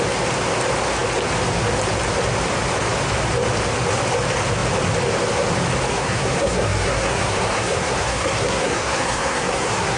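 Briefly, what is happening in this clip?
Steady rain falling on wet brick pavers and a pool, mixed with the continuous splash of the pool's water-wall fountain. It holds at an even level throughout, with a few faint single drop ticks.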